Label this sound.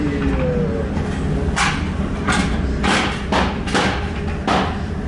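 kitchen utensils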